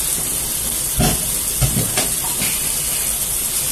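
Frying pan of softened onion, peppers and tomato slices sizzling gently and steadily over low heat, with a few soft knocks about one and two seconds in.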